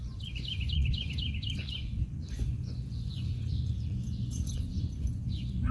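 A small bird singing a quick run of about ten repeated high chirps, starting just under half a second in and lasting about a second, over a steady low rumble.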